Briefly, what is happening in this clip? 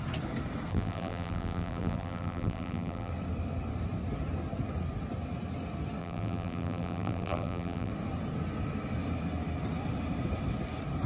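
Caterpillar 320C hydraulic excavator's diesel engine running steadily under load while it digs and swings, with a few short sharp knocks.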